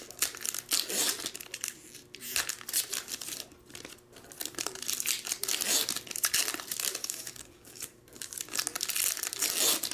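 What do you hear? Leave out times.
Foil trading-card pack wrappers being torn open and crinkled by hand, in repeated bouts of rustling and tearing with short pauses between packs.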